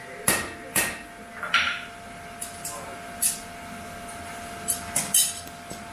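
Hand hammer striking a knife blade on a forge anvil: two sharp blows about half a second apart near the start, then a duller knock and a few fainter clicks, over a steady faint hum.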